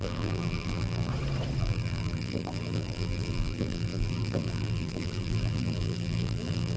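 Steady low hum of a bass boat's electric trolling motor, with a faint high whine above it. A click at the very start and a few light ticks come from a spinning reel being cranked through a retrieve.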